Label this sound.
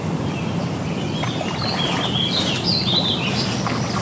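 bird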